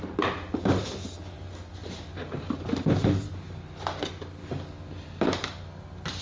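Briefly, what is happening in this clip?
Cardboard boxes handled and stacked on a desk: a series of short knocks and scrapes as they are picked up and set down.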